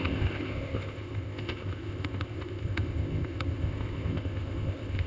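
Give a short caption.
Yamaha XTZ-125's single-cylinder four-stroke engine heard from on the bike as it rides in traffic.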